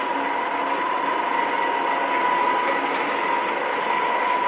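Lacfer CR1-250x3000 engine lathe running at a steady speed: a steady mechanical whir with a high whine held on one pitch, a little louder from about one and a half seconds in.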